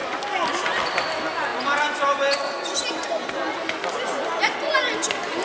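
Voices shouting and chattering during a youth futsal match, with a few sharp knocks of the ball being kicked on the wooden floor.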